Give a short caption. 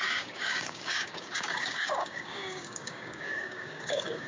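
Water sloshing and splashing in a tub as an animal is moved about in it, in short irregular splashes.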